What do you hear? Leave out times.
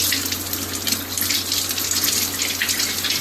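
Kitchen tap running onto peeled aloe vera gel held in the hands over a sink, the stream splashing and spattering irregularly as the gel is rubbed and rinsed to wash off its slimy coating.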